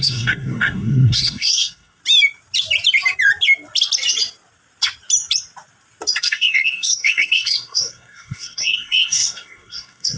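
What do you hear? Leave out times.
A caged male green leafbird (cucak ijo) singing vigorously: rapid, varied phrases of chirps and whistles in bursts with short pauses.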